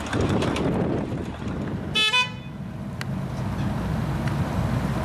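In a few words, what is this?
miniature train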